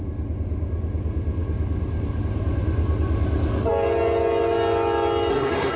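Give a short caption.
Approaching freight train's diesel locomotives: a low rumble that grows steadily louder.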